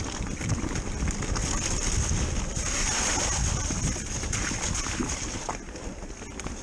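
Electric mountain bike rolling fast down rough singletrack: a steady run of knocks and rattles from the bike and handlebar-mounted camera over the bumps, with wind on the microphone. About two and a half seconds in, a louder rush as the bike brushes through overhanging vegetation.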